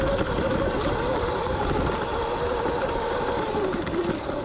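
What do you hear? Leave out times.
Stock Sur-Ron X electric dirt bike on a dirt single-track climb: the electric motor's whine, wavering in pitch with speed, over a steady rush of tyre and riding noise.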